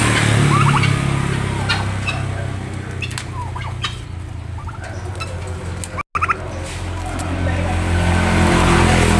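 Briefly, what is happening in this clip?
Domestic turkeys calling while pecking at papaya leaves held through wire mesh.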